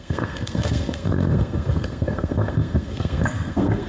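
Handling noise from a handheld microphone being passed from one person to another: a string of irregular knocks and bumps with rubbing on the mic body, loudest in the middle.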